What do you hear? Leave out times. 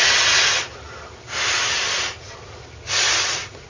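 Vinyl swim-ring tube being blown up by mouth.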